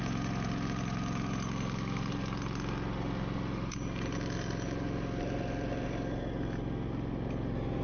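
DuroMax XP16000iH inverter generator's engine running steadily under about a 3 kW load while it powers a 3-ton central air conditioner. A single sharp click sounds about halfway through.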